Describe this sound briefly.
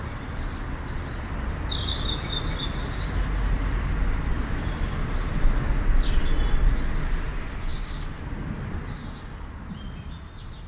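Small birds chirping and twittering in many short, high calls, over a low steady rumble.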